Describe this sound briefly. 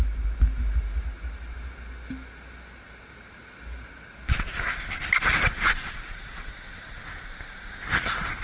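Steady rush of river water over a small waterfall and rapids.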